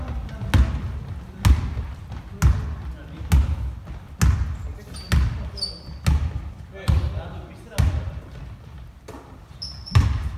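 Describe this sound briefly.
Basketball dribbled on a hardwood gym floor.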